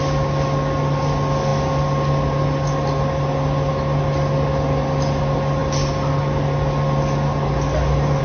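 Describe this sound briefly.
Steady low machine hum with a couple of faint steady whine tones above it, unchanging throughout.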